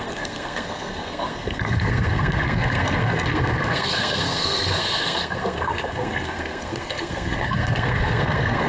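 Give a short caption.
Scuba diver breathing through a regulator underwater: a gurgling rush of exhaled bubbles.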